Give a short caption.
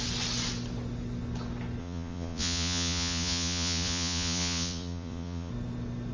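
Aerosol can of feminine deodorant spray, sprayed in long hisses.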